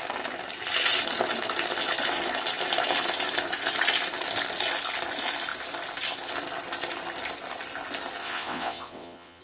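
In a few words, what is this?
pouring water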